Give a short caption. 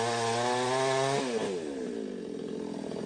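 Two-stroke chainsaw with a 22-inch bar cutting rosewood branches.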